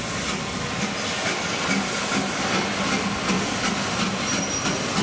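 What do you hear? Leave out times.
Narrow-gauge steam locomotive moving slowly with a rake of vintage wooden coaches, steam hissing over the steady rumble and clatter of the wheels.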